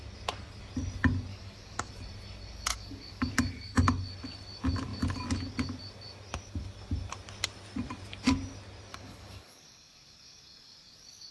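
A bar of dark chocolate snapped into pieces by hand, with a dozen or so sharp cracks over about eight seconds as squares break off and drop into a glass bowl, over a low hum that stops near the end.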